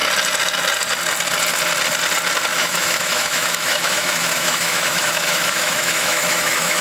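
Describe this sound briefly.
Atomberg mixer grinder, with its brushless DC motor, grinding coconut in coarse mode.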